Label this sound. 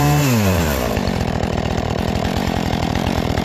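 chainsaw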